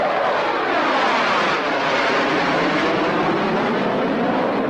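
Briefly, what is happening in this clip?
Jet noise from an F-4 Phantom II's twin J79 turbojets as the fighter climbs out after takeoff, passes over and heads away.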